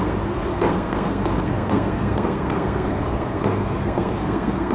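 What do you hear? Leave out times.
Handwriting on a surface: short scratchy strokes coming in bursts, over a steady low hum.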